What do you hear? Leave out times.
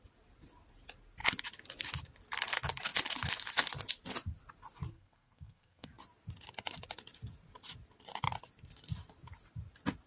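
Plastic sticker sheets and stationery packaging rustling and crinkling as they are handled.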